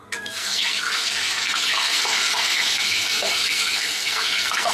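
Chicken samosas deep-frying in hot oil in a cast-iron karahi: a steady sizzle that starts about half a second in, with scattered crackles and pops.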